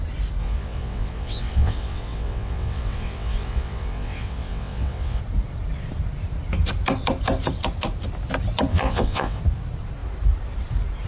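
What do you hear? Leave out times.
Knife chopping potato on a wooden cutting board.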